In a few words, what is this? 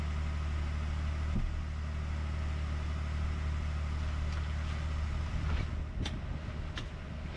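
truck engine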